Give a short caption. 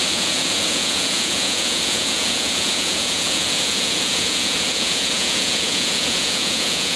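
Steady rushing of pouring water from an outflow, an even hiss that does not change.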